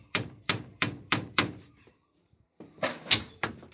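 Hammer driving nails into wooden framing: sharp, even blows about three a second. A short pause about halfway, then the blows resume.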